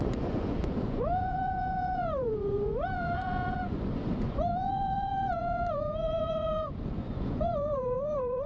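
A voice sings wordless high notes in three phrases: a held note that slides down and back up, a second held note that steps lower, then a quick wavering run of notes. Steady wind and road noise from riding a motor scooter runs underneath.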